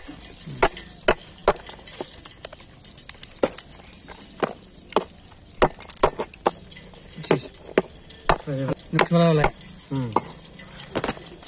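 Meat cleaver chopping crab claws and legs on a wooden board: sharp, irregular knocks of the blade on the wood, coming in small bunches.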